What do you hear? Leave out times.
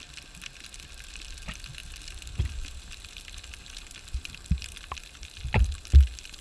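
Underwater sound through a GoPro's waterproof housing while snorkeling: a steady hiss with a string of muffled low thumps and knocks from water moving against the housing as the swimmer kicks.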